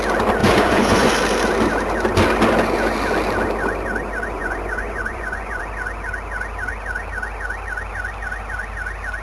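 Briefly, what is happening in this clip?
A firework exploding on the ground.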